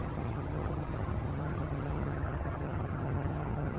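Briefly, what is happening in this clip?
Steady low rumbling noise, even throughout, with no distinct knocks or clicks.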